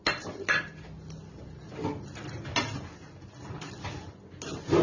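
A slotted metal spatula scraping and clinking against a metal kadai as roasted vermicelli and poppy seeds are stirred. There are a few sharp clinks, the loudest near the end.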